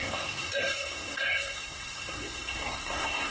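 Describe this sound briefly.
Sliced onions, green chillies, curry leaves and dried red chillies frying in hot oil with a steady sizzle, as a tempering for dal. A steel ladle stirs them.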